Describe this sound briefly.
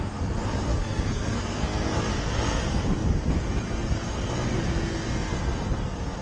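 Yamaha TT-R250's single-cylinder four-stroke engine under a rider on a dirt track, revving up and down through the turns.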